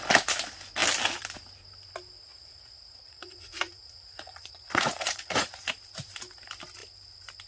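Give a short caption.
Footsteps and crunching through dry palm fronds and leaf litter.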